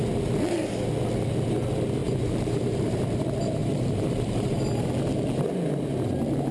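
Race car engine running at low speed, a steady low note with two brief changes in pitch, heard from a camera on the car's roof.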